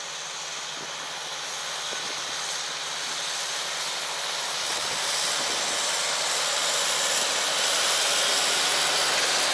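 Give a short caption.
Semi-crawler farm tractor with a rotary tiller working the field, its engine running steadily. It draws nearer and grows steadily louder.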